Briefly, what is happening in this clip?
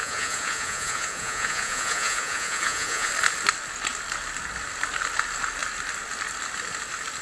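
Wildfire burning through brush: dense crackling and popping over a steady rushing noise.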